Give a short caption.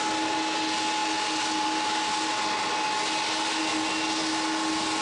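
Airliner turbines running steadily across an airport apron.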